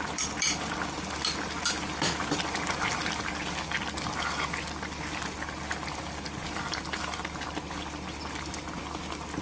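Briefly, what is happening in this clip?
A pot of pork mechado stew simmering with a steady bubbling.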